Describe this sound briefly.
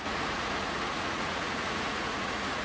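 Fire engines running steadily at the scene of a large fire, under a dense, steady rushing noise.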